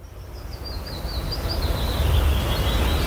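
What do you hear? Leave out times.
Outdoor ambience fading in from silence: a steady low rumble.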